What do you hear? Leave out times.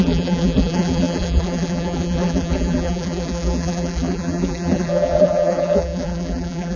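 Narrow-gauge steam locomotives, the Double Fairlie Merddin Emrys and Lyd, hissing steam and moving slowly over the yard track.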